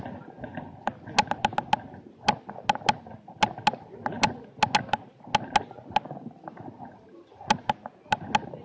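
Busy pedestrian street: a crowd murmurs steadily while many sharp clicks and knocks come irregularly, often several a second.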